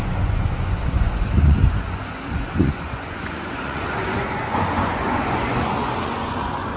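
Wind buffeting the microphone: a low, uneven rumble with stronger gusts about one and a half and two and a half seconds in.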